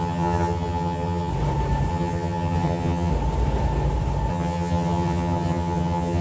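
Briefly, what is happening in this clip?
Inside the motor car of a Z20500 double-deck electric commuter train under way.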